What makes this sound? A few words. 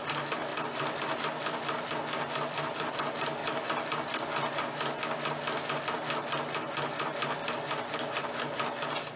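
sewing machine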